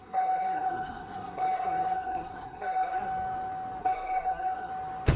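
A car's door-open warning chime dinging four times, a little over a second apart, each ding a single fading tone. Then the door slams shut with one sharp thud, and the chime stops.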